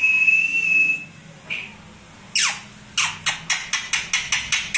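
A long, clear whistle, rising slowly in pitch, ends a little over a second in. After a short squawk, an Indian ringneck parakeet gives one loud harsh call, then a rapid run of about ten sharp, harsh screeches, about five a second.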